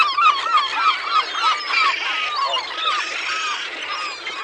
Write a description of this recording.
Seaguls at aarhus harbour, stereo shot gun